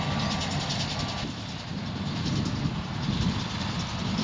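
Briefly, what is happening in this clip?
New Holland T7.210 tractor running while a Massey Ferguson 186 small square baler works behind it: a steady mechanical din.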